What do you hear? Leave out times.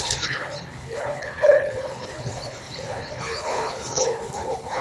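Dogs barking in short, irregular barks, some coming in quick pairs, spread through the whole stretch.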